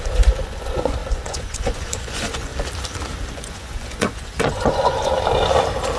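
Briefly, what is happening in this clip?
Hands and a knife working a raw sturgeon on a plastic sheet while the white cord of its notochord is pulled out of the spine: scattered sharp clicks and taps with light rustling.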